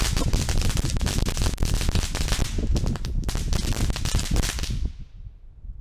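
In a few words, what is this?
firework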